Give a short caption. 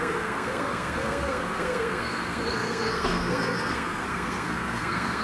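Feral pigeon cooing.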